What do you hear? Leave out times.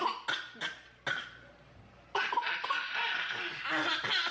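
Children laughing.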